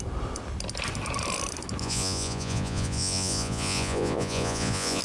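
Fishing reel clicking rapidly and steadily as a hooked fish is reeled in.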